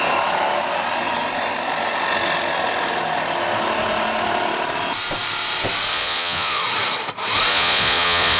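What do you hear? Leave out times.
A hand-held electric power saw cutting into the wooden hull timber of a small boat, running loud and steady with its note shifting as it bites.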